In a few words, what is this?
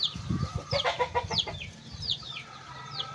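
rooster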